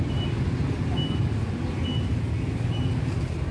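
Steady low rumble with a short, high-pitched beep repeating about once a second.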